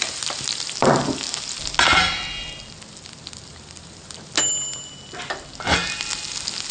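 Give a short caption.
Food sizzling and crackling as it grills over hot coals, with a few louder sharp cracks.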